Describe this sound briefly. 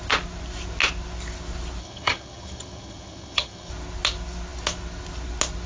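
Finger knuckles cracking.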